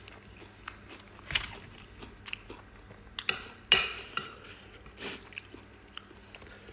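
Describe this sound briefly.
Close-up chewing and biting of a mouthful of raw oysters in fermented fish sauce wrapped in fresh lettuce and herbs.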